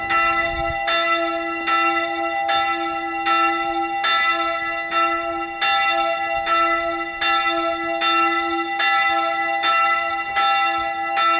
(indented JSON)
{
  "title": "Kalwaria Paclawska, Poland - (876) Bells",
  "date": "2021-12-25 12:15:00",
  "description": "Bells recording near the end of a mass.\nRecorded with Olympus LS-P4",
  "latitude": "49.63",
  "longitude": "22.71",
  "altitude": "456",
  "timezone": "Europe/Warsaw"
}